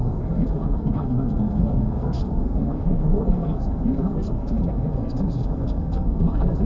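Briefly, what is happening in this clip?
Steady road and engine rumble heard from inside a car cabin while driving, with a faint voice underneath.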